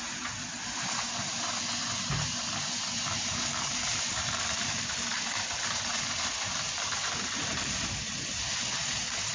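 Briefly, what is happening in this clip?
Black plastic bag crinkling and rustling as a kitten paws, bites and pushes it across a vinyl floor mat, a steady crackling with a few sharper crackles.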